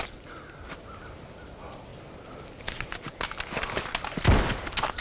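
Scuffling and hurried footsteps through dry leaf litter. It is quiet at first, with faint birdsong, then from about two and a half seconds in comes a run of sharp crunches and knocks, the loudest a heavy thump about four seconds in.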